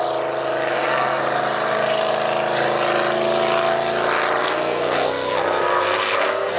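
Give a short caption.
750-horsepower race boat's engine running hard across open water, with the hiss of its hull spray.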